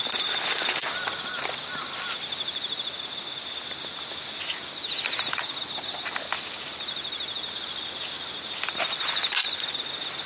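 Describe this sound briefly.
A steady, high chorus of insects, with a few scattered sharp clicks and rustles.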